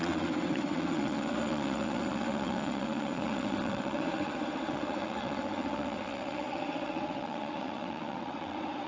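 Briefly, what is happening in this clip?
TransPennine Express Class 185 diesel multiple unit pulling away, its Cummins QSK19 underfloor engines running under power.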